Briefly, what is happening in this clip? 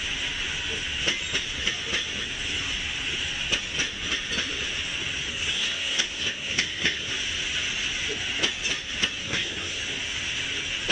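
Loaded coal hopper cars of a freight train rolling steadily past. A constant clatter of wheel clicks over the rail joints rides on a high, hissy rumble of wheels on rail.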